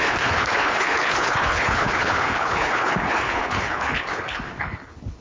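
Audience applauding, the applause slowly fading and dying out about five seconds in.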